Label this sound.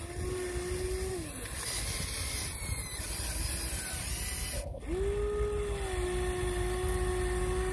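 RC excavator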